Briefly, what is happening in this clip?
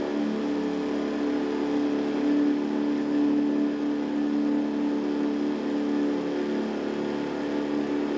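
Outboard motor running at a steady speed, a constant drone that holds the same pitch throughout.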